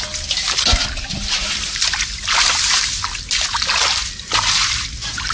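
Shallow muddy water sloshing and splashing as hands dig through it and a metal basin bails it out, with one sharp knock about a second in.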